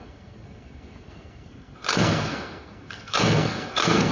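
Pocket bike's small pull-start engine being pull-started: three short bursts as the recoil cord is yanked, one about two seconds in and two in quick succession near the end, each dying away within about half a second.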